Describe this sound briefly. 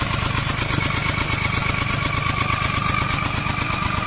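Ford EcoBoost three-cylinder petrol engine running with a compression leak in one cylinder: a weak piston and bore are pushing blow-by gas out through the oil dipstick tube.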